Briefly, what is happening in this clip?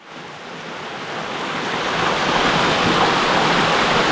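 Small mountain stream rushing and splashing down a series of cascades over rocks.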